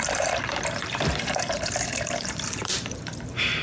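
Water running off-camera, stopping about three seconds in, with a sharp click just before it stops.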